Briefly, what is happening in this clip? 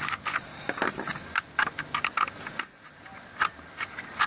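Irregular clicks and taps of a small screwdriver and loosened screws against the metal screen hinge brackets and plastic case of a netbook as the bracket screws are taken out.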